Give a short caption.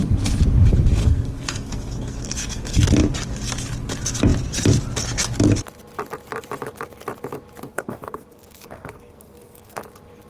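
Sticks of Doublemint gum being unwrapped by hand: paper wrappers tearing and crinkling, with many light clicks and taps as the sticks and wrappers are handled on the counter.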